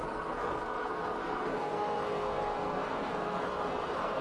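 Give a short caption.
Textile-mill machinery running with a steady, many-toned hum.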